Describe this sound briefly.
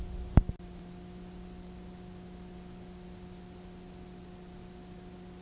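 Steady electrical hum with an even hiss.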